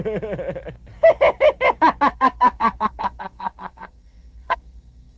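Two men laughing in turn: first a lower laugh in quick bursts, then a louder, higher 'ha-ha-ha' at about five a second that fades out about four seconds in.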